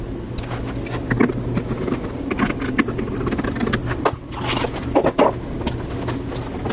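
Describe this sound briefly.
Irregular clicks and knocks of hard plastic parts being handled and seated as a filter basket is fitted into a Rug Doctor carpet cleaner's plastic tank, with a few sharper knocks among them.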